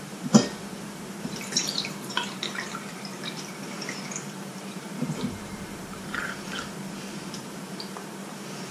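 Liquid from an opened tin can dripping and trickling into a metal funnel in small irregular splashes. A sharp metallic knock comes about half a second in, and a low steady hum runs underneath.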